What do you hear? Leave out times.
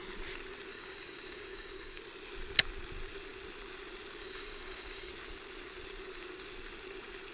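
Steady splashing hiss of a pond's spray fountain, with wind rumbling on the microphone. Four sharp, short clicks from the baitcasting reel as the angler casts and works the lure.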